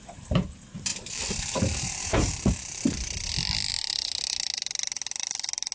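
Large conventional (star- or lever-drag) fishing reel with its ratchet ticking rapidly and steadily as the spool turns, starting about halfway through. Before it come a few sharp knocks from the rod and reel being handled.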